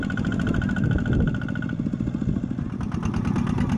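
Single-cylinder Kubota diesel engine of a two-wheel walking tractor running with a fast, even beat, its wheels churning in deep paddy mud. A high steady whine over the engine stops about two seconds in.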